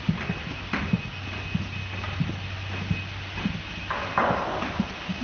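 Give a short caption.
Footsteps of several people walking along a narrow aisle between the aircraft's tanks: irregular knocks and clicks on the floor panels.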